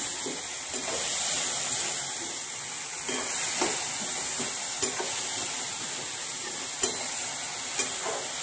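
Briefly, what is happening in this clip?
Chopped onion, capsicum, tomato and cucumber sizzling in a metal kadai while a spatula stirs and scrapes them.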